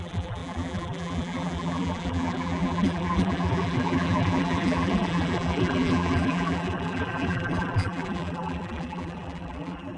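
Manchester Metrolink Bombardier M5000 tram running past on its rails and away down the line: a steady rolling rumble that swells and then fades, with a few sharp clicks around the middle.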